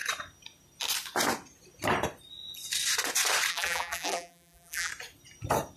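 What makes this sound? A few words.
book pages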